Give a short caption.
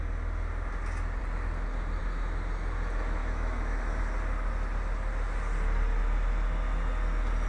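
Heavy-equipment diesel engine running steadily with a deep, even hum.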